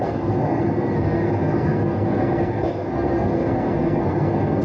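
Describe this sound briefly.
Train running along the track.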